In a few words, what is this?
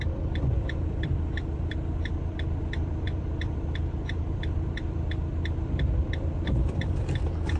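turn signal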